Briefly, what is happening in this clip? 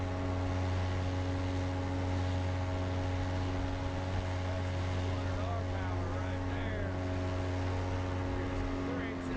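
Flat Top paramotor's two-stroke engine and propeller running steadily at cruise throttle.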